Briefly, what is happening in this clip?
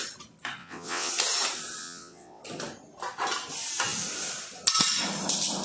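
Cordless drill-driver backing screws out of an electric scooter's metal deck plate.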